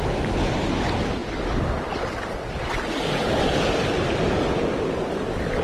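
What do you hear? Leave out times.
Sea surf breaking and washing in over the beach around the feet, a rushing hiss that swells and eases with each wave.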